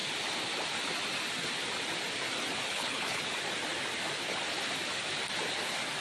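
Muddy, rain-swollen stream rushing over rock slabs at the lip of a waterfall: a steady, even rush of water.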